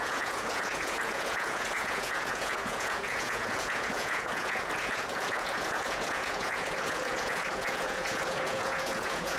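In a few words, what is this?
crowd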